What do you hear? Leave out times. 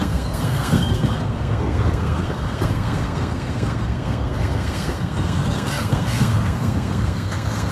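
Double-stack intermodal container train rolling past, a steady rumble of wheels on rail. Wheel flange squeal breaks in several times as the cars take the crossover from one track to the other.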